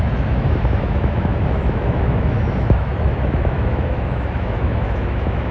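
Steady low outdoor rumble with no distinct bird calls, and one faint click about two and a half seconds in.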